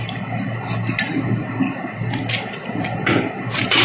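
Scattered sharp clicks and knocks, the loudest near the end, from pointed gourds and a knife being handled against a steel bowl and plate, over a faint steady low hum.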